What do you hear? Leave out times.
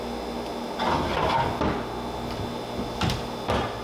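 Wooden kitchen cabinet doors being opened and closed and items shifted on the shelves.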